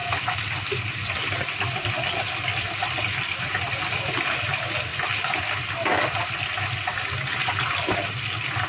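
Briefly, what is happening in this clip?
Food deep-frying in hot oil in a small pot: a steady sizzle and crackle.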